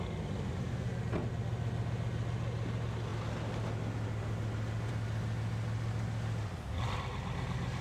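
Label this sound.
car engine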